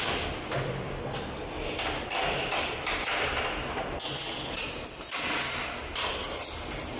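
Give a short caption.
Drum key turning the tension rods on a PDP drum during tuning: scattered short scrapes and small metallic clicks, with no drum strokes.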